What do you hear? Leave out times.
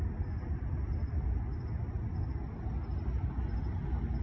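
Outdoor night background noise: a steady low rumble and a constant thin high-pitched tone.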